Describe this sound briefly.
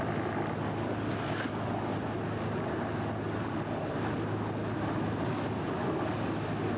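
Wind buffeting the microphone and choppy sea splashing against a small boat.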